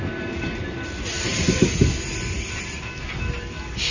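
Amtrak Superliner double-deck passenger cars rolling past on the rails as the train pulls out, with steady wheel rumble and bursts of hiss, the loudest near the end.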